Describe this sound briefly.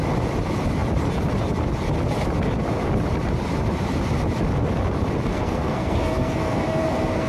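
Passenger express train running at speed, heard from on board: a loud, steady rush of air and rolling wheel noise.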